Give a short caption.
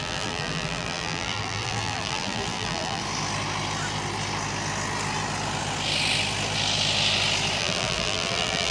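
Sonalika Tiger tractor's diesel engine running steadily while pulling a tine cultivator through tilled soil, with voices of onlookers in the background.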